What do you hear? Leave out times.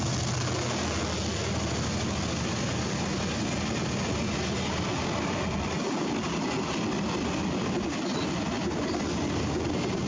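Diesel-electric freight locomotive passing close.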